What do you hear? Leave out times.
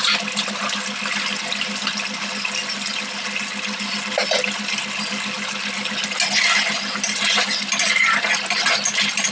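A thick chicken curry bubbling in a pot, with a metal spatula clicking and scraping against the pot.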